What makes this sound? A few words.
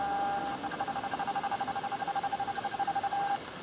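tone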